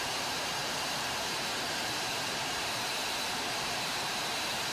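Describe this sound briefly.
Lockheed Martin F-35 Lightning II's F135 turbofan running on the ground as the jet taxis: a steady jet rush with a thin high whine.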